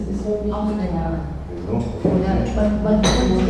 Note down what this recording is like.
Kinästhetics course, day 2, before morning lesson; the cellar souterrain room provides a peculiar reverb. "H2"